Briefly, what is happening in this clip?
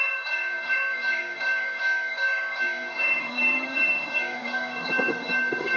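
Railroad crossing warning bell ringing steadily in even, rapid strokes: the crossing is activated for an approaching light-rail train.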